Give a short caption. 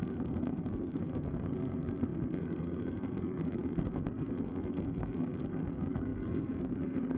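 Steady wind rush on the microphone and tyre noise from road bicycles riding at a constant pace, with no letup.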